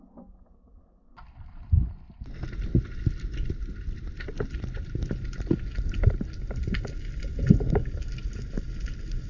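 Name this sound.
water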